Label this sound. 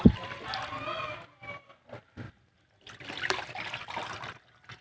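pouring water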